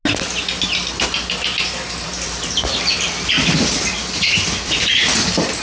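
Young chickens peeping in short, high chirps, several in quick succession, with bursts of wing flapping as a chick flutters up.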